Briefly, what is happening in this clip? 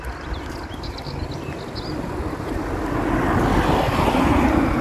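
A motor vehicle passing by.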